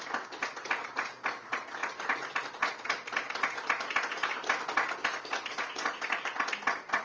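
A small group of people applauding, a dense patter of hand claps that thins out and stops near the end.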